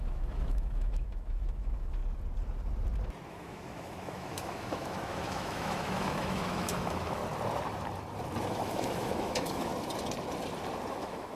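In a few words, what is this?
car engine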